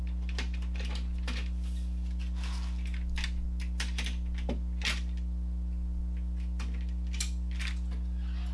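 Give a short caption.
Clecos being snapped into drilled holes along an aluminium spar with cleco pliers.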